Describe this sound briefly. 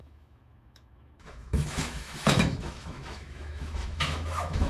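Hands unpacking a cardboard box of heater parts: cardboard flaps and plastic wrapping rustling.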